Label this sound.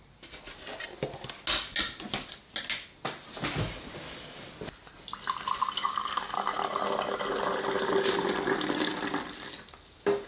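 pouring water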